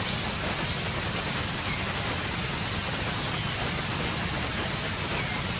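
Forest ambience: a steady, high-pitched insect drone over a constant hiss, with a few faint chirps.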